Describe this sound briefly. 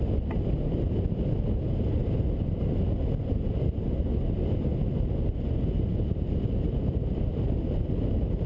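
Steady rush of wind over the microphone as a weight-shift microlight trike glides with its engine shut off and the propeller stopped.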